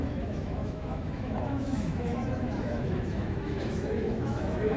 The Lobby of a Liner, North Atlantic Ocean. - Lobby
The main lobby of a liner, the pursers office, the tour office, double staircase two decks high, ceiling four decks high, grand, smart and the social meeting place on the ship. The casino, shops without price tags and the ship's bell are present. You are greeted here when you board the ship and directed to the lifts just along the main concourse. Sometimes a string quartet, pianist or harpist plays. A jumble sale is held on the concourse every week and is packed.
MixPre 3 with 2 x Beyer Lavaliers.